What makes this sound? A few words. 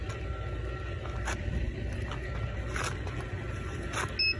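metal detector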